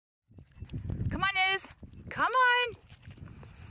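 A person's voice calling a dog by name twice, in long, high, drawn-out calls about a second apart, with a low rumble on the microphone before the first call.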